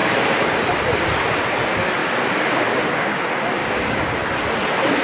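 Small surf waves breaking and washing up onto a sandy beach, a steady rushing wash of water.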